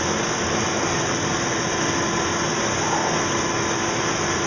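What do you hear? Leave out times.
Ridgid shop vacuum running steadily, its hose sucking dust and debris off a disassembled chainsaw.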